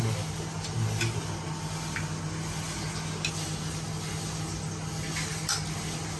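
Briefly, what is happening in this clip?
A few light clinks of a metal serving spoon against a ceramic plate as food is put on it.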